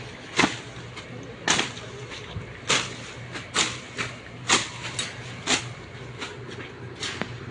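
Bolo knife slashing through grass and weeds by hand, a sharp cutting stroke about once a second with lighter hits in between.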